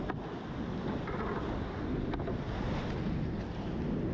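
Whitewater rapid rushing loudly and steadily around a kayak running through it, heard up close, with water splashing over the boat and paddle.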